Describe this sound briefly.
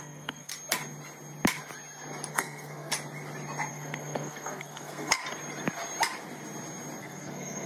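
Workshop work in a cast iron valve factory: irregular sharp knocks and clanks of tools on metal over a steady machine hum. The hum shifts abruptly a few times.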